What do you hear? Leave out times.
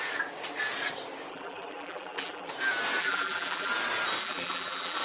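Small electric pressure washer running, its motor whining over the hiss of the water jet spraying a split AC indoor unit's blower wheel clean.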